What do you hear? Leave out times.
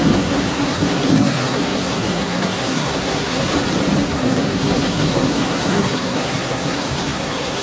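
Steady rain falling.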